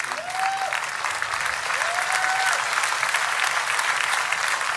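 Studio audience applauding, the clapping swelling about a second in, with a couple of brief calls from the crowd early on.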